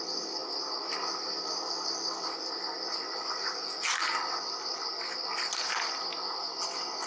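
Steady high-pitched trilling of insects, with a few faint clicks or rustles; the loudest is a short sharp snap about halfway through.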